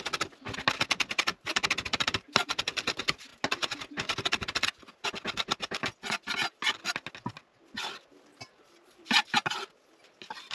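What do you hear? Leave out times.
Kitchen knife chopping fresh thyme and rosemary finely on a wooden cutting board: quick runs of sharp knocks on the board.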